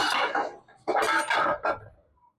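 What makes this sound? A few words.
boiling pot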